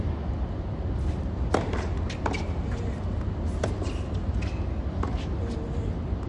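Tennis ball struck by rackets and bouncing on a hard court during play: a string of sharp knocks, the loudest about two seconds in, over a steady low rumble from the arena.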